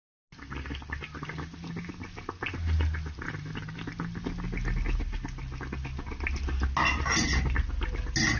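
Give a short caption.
Handesh cake deep-frying in hot oil.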